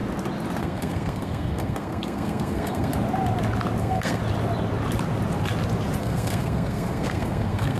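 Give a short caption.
Footsteps on a concrete yard.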